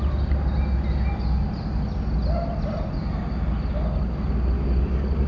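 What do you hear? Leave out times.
10D100 two-stroke opposed-piston diesel engines of a 2TE10-series freight locomotive working under load as it hauls a freight train, a steady low-pitched drone.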